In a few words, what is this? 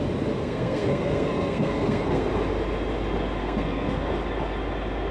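train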